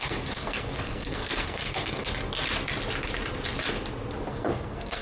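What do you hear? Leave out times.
Paper and card packaging crinkling and crackling as trading-card packs and their paper spacers are pulled from the box and opened.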